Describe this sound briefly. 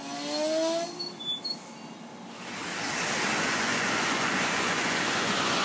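Amtrak passenger train's wheels squealing against the rails in wavering tones that rise in pitch, with scattered clicks, as it slows along the platform.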